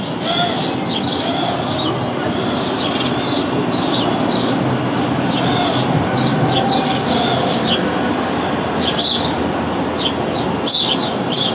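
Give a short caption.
House sparrows chirping: a steady run of short, high chirps.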